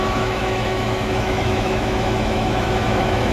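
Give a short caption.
Industrial four-sided wood planer (moulder) running: a steady, loud machine noise with several constant tones.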